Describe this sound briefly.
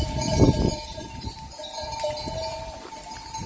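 A large flock of sheep with many neck bells ringing and clinking, and a sheep bleating now and then. A few low dull bumps break in.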